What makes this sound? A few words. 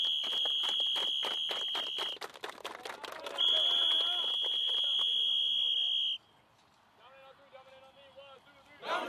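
team chant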